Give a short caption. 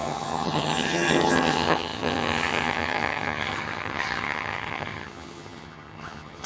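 Traxxas X-Maxx electric RC monster truck's brushless motor whining as it drives and accelerates across grass, in three bursts.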